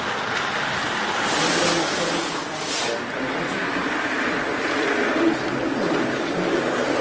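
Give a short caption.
HO scale model freight train running past close by, its wheels and motor making a steady rolling rumble on the track.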